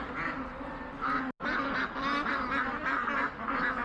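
A crowded pen of domestic ducks quacking, many calls overlapping continuously. The sound cuts out abruptly for an instant about one and a half seconds in.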